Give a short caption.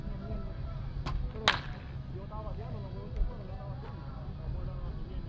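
Baseball bat cracking against a pitched ball in a batting cage.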